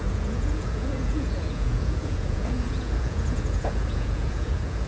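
Steady low rumble with faint people's voices in the background.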